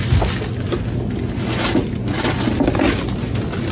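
Plastic produce bags rustling and crinkling as groceries are handled in a cardboard box, with a few short knocks; the sharpest, loudest rustle comes about three seconds in.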